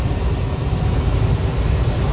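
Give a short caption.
Fire engine cruising on the highway, heard from inside its cab: a steady low drone of engine and road noise, with a faint steady high whine.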